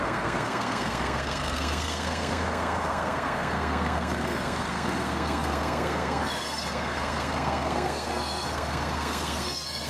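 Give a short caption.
KiwiRail DC class diesel-electric locomotive running under load as it hauls a container freight train, heard with steady road and wind noise from a pacing car.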